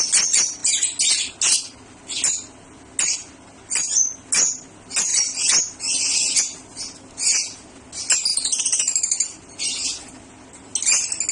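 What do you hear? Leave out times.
A colony of lovebirds calling.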